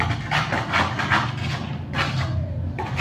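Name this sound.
trowel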